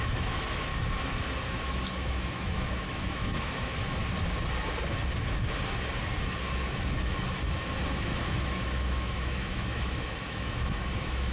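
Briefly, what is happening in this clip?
Steady low mechanical rumble with a thin steady whine, rising and falling a little in loudness.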